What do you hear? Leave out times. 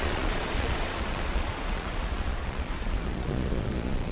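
Sea waves breaking on the shore.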